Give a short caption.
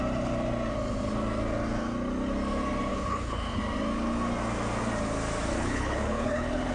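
Off-road vehicle engine running under load over rough ground.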